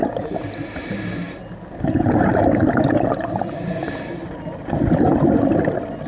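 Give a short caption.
Scuba diver breathing through a regulator underwater.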